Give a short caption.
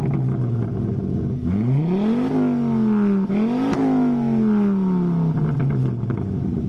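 Ford Focus hatchback engine revved again and again through its twin centre exhaust, each rev climbing quickly and dying away more slowly.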